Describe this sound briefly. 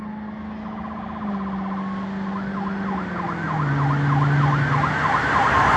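Straight-piped Ford Crown Victoria Police Interceptor's V8 exhaust growing steadily louder as the car accelerates toward the road edge.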